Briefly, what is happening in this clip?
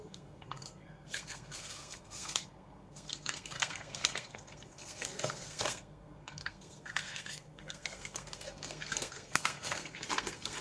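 Paper food wrapping being unfolded and pulled open by hand, crinkling and rustling in irregular bursts.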